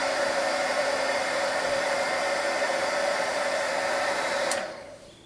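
Handheld craft heat gun blowing steadily with a steady hum, warming the shell pieces so the melted crayon wax will flow down between them. It switches off with a click near the end and the fan winds down.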